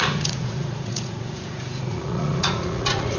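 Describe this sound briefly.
A metal spoon knocking lightly against a metal saucepan and a plastic bowl, about five sharp clicks while hot water is added to a mash of fish meat and pellets, over a steady low hum.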